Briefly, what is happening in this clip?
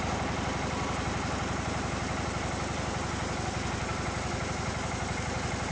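Band sawmill running steadily, its bandsaw blade cutting lengthwise through a large log of red bayur (Pterospermum) wood, with a continuous dense machine noise.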